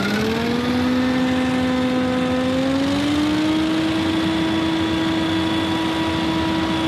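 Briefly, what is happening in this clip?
Stand-on leaf blower's engine idling.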